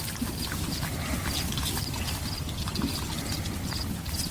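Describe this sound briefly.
Piglets rooting and chewing in the grass close by, faint.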